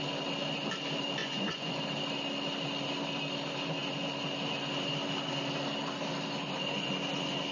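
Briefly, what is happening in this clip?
An electric-motor-driven peeling machine running steadily while fibrous husk material is fed into it: a constant hum with a high whine over a dense rushing noise.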